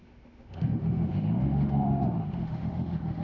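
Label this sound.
jet ski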